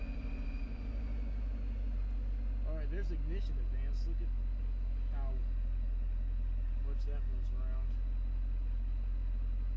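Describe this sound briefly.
Third-gen Camaro Z28's tuned-port-injected V8 idling steadily.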